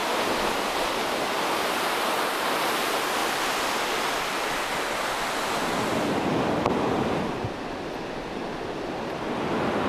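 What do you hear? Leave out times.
Steady rushing of running water, a mountain stream or river.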